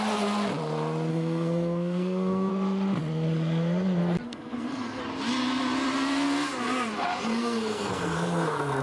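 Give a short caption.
Rally car engines at full effort on a stage, the engine note stepping up through gear changes and dipping low and climbing again as the car brakes for a corner and accelerates out.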